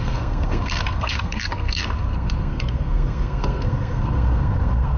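Socket ratchet wrench clicking in short runs, a metallic click-click with a light ring, as an oil drain plug is turned out to drain the gear oil.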